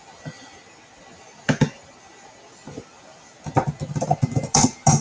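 Computer keyboard typing, faint: a couple of clicks, then a quick run of keystrokes in the second half as a word is typed.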